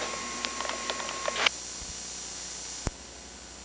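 Camcorder tape audio: a steady high whine with small scattered clicks and room noise that cut off abruptly about 1.5 s in. A single sharp click follows near 3 s, then a low buzzing hum as the recording ends into a blank tape.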